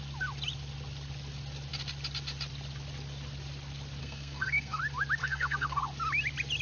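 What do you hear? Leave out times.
Juvenile white-rumped shama (murai batu) singing in short phrases of quick sweeping notes and buzzy rattles.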